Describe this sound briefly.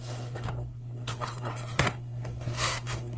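Close-miked eating: biting into and chewing a breakfast croissant sandwich and a crunchy fried potato piece, with sharp crunches, wet chewing and mouth clicks. A steady low hum runs underneath.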